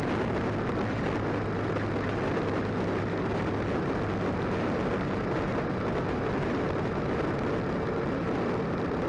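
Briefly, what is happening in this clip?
A vehicle engine running at a steady speed, very loud, with a steady low hum over a dense rushing noise.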